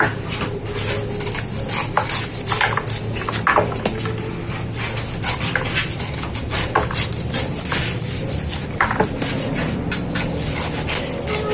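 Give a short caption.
Kitchen knife cutting raw kernels off fresh white corn cobs: a run of many short, irregular crisp cuts and scrapes, with kernels falling into a plastic basin.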